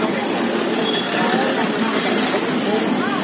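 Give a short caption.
Indistinct chatter of several passengers inside a moving bus, over the steady hum of the engine and road noise.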